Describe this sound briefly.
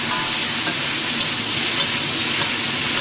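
Mushrooms and beef strips sizzling steadily in a hot wok, stir-fried with a metal wok spatula scraping and tossing them against the pan.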